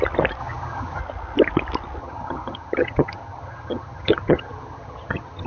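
Close-miked wet chewing and mouth smacking of a person eating, with irregular squelching clicks, the loudest a little under 2 s in and about halfway through.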